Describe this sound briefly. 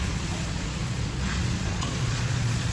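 A metal spoon stirring and scraping chopped pork sisig in a metal pan over a steady sizzle, with scattered clinks of spoon on pan.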